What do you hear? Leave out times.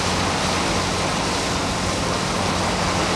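Steady rush of wind and choppy water heard from a moving boat, with a low steady engine hum underneath.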